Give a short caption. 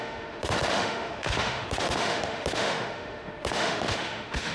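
Fireworks display.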